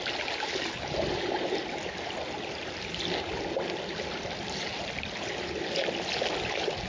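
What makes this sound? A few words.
water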